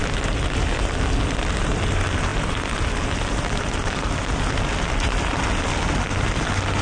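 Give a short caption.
Steady rain falling, with many close raindrop ticks over an even hiss.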